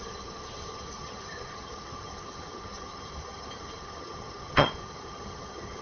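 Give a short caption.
A steady, high-pitched hiss.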